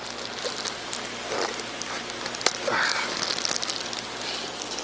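Plastic fish-shipping bags crinkling and rustling as they are handled and opened, with water splashing, giving a steady dense crackle.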